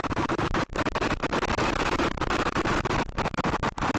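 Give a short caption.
KTM off-road motorcycle engine running, loud and distorted as it overloads the bike-mounted camera's microphone, with the audio cutting out in many short gaps.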